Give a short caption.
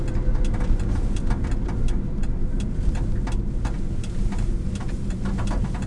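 Cabin sound of a light truck driving, with the engine running and road rumble.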